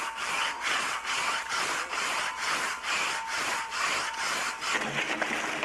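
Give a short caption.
Crosscut saw bucking a white pine log.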